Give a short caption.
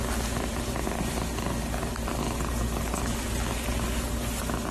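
Tuxedo cat purring steadily, a continuous low rumble of quick even pulses.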